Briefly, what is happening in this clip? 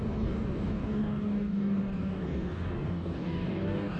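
Snowmobile engine running steadily at trail speed over a constant rush of noise.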